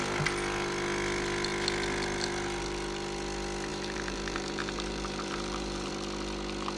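Automatic coffee machine running as it dispenses coffee into a mug: a steady hum with a faint crackle, stopping abruptly about six and a half seconds in. A single sharp click follows.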